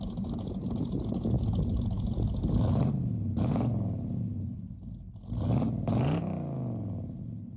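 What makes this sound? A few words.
truck engine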